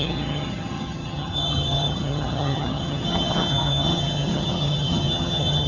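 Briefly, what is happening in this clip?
Dense street noise of many motorcycle engines running amid the voices of a large crowd.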